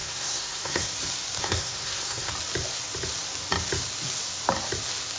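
Shredded vegetables sizzling in oil in a wok while a wooden spatula stirs them, with a steady hiss and a scrape or knock against the pan about once a second.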